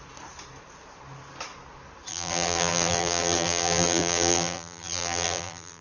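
Industrial single-needle lockstitch sewing machine stitching the side seam of a cloth bag. It starts about one and a half seconds in and runs steadily for about two and a half seconds, pauses briefly, runs again for under a second, then stops.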